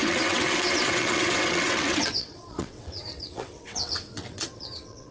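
Singer 319W sewing machine running fast, stitching a cam-driven ball-stitch pattern at a very short stitch length, then stopping abruptly about two and a half seconds in. Afterward, small birds chirp briefly and there are a few light clicks.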